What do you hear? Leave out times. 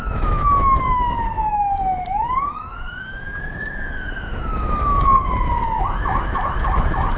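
Fire department emergency vehicle's siren heard from inside the cab while the vehicle responds to a call.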